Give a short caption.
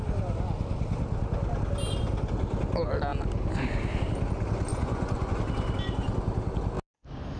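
Motorcycle engine running at a steady cruising speed, with wind noise on the rider's microphone.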